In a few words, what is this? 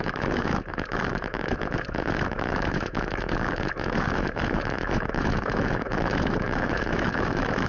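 wind noise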